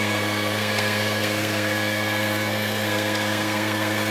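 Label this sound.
tractor engine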